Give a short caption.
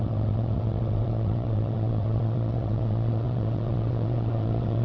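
Heavy truck's diesel engine running steadily, a low drone that grows gradually louder.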